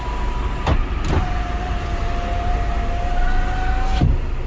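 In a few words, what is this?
power window motor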